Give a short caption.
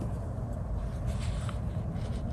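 A bird calling repeatedly in short, irregular calls, in two runs, over a steady low room hum.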